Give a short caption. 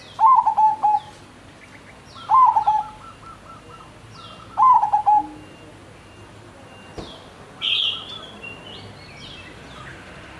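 A caged bird calling.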